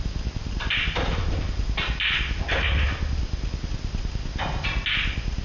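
Pool balls clicking: a run of sharp clicks from cue tip on cue ball and balls striking each other, the loudest about one and a half seconds in and more near the end.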